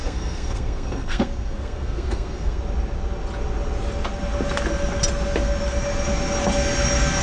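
Steady whirring rush of air-conditioning and equipment cooling in an Airbus A350's avionics compartment, with a constant whine over a low rumble. A few short knocks and bumps break in as he climbs down through the floor hatch.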